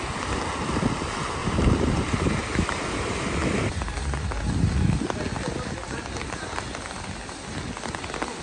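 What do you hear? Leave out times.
Wind buffeting the phone's microphone in uneven gusts over a steady rush of water from flooding and heavy rain.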